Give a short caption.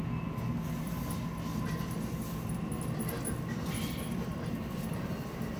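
Inside the passenger car of an N700-series Shinkansen running at speed: a steady low rumble of wheels and running gear.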